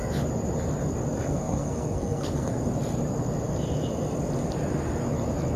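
Crickets trilling steadily over a low, even background noise.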